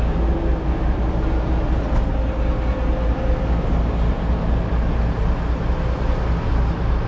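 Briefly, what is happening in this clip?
Heavy diesel construction equipment running steadily with a low rumble.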